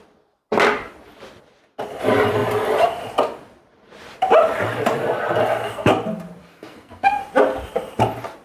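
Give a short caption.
A Denon DCD-1520AE CD player being switched off and turned around on a wooden shelf: a few short knocks.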